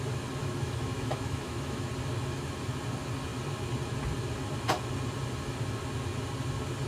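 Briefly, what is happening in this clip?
Lennox Elite G60 gas furnace firing: its three burners lit and its variable-speed draft inducer motor running at the higher speed, giving a steady low hum, with a couple of faint ticks. The furnace is in the stage of its heating cycle just before the circulating blower starts.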